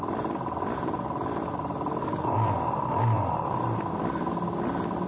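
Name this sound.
dirt bike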